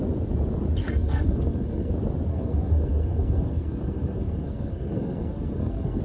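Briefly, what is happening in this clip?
Car interior road noise while driving.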